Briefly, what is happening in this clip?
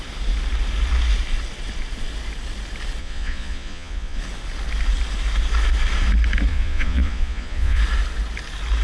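Wind buffeting an action camera's microphone while skiing, a low rumble throughout, with the hiss and scrape of skis on packed snow swelling and fading.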